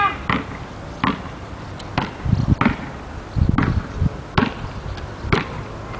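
Basketball being dribbled on a paved court, bouncing about once a second at a slightly uneven pace. A brief high-pitched squeal sounds near the start.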